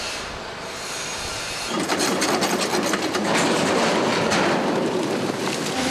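Large boulders sliding off a tipping dump truck's bed and tumbling down a riverbank: a loud rumbling clatter of rock on rock and steel that starts suddenly about one and a half seconds in. The stones are being dumped to stabilise the riverbed.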